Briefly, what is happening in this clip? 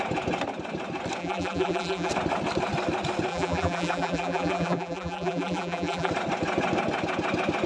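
Small boat engine running steadily, its rapid, even firing beat unbroken, with a few slight dips in level.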